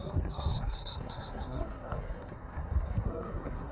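Sideline spectators talking and calling out over one another at a youth football game, with a low wind rumble on the microphone. A brief high, thin tone sounds about half a second in.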